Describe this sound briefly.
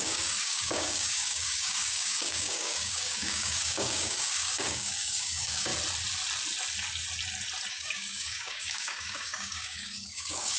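Chopped tomatoes and onions sizzling in hot oil in a kadai, a steady frying hiss, with a wooden spatula stirring and knocking against the pan in frequent short strokes.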